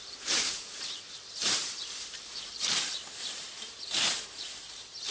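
Hand scythe swishing through tall grass in a steady rhythm: four strokes a little over a second apart. A sharp click comes near the end.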